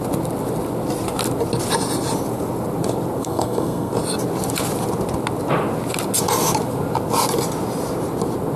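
Rescue cats shifting about on a cushioned table top and chair: soft, irregular scratches and small clicks of claws and paws over a steady low room hum, busiest a little past the middle.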